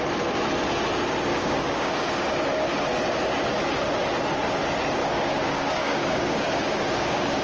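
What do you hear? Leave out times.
Saab 340 regional airliner's twin turboprop engines running, a loud steady drone with a steady whine through it.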